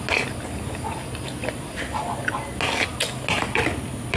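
Close chewing and mouth sounds of someone eating rice. A metal spoon clicks and scrapes against a plastic plate several times, mostly in the second half.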